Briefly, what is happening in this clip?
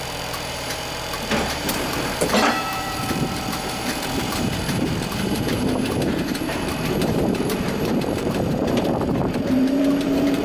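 1960 Standard streetcar heard from inside the driver's cab: it stands with a steady electrical hum and a brief rattle.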